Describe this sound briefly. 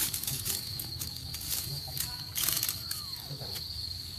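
Plastic bag lining a box rustling and crinkling as a hand strokes kittens.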